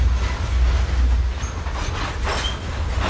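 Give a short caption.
Norfolk Southern freight train rolling past: a loud, steady low rumble of wheels on rail.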